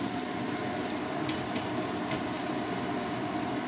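Char siu (Chinese barbecue pork) sizzling steadily in oil in a hot pan as its fat renders out, with a few light clicks as a plastic spatula turns the pieces.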